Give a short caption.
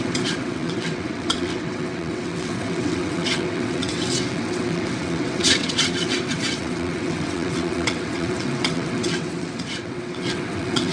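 A spatula scraping and clinking irregularly against a stainless steel wok as fried rice is tossed and stirred, over a steady sizzle and a low steady hum.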